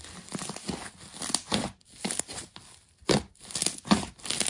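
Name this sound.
slime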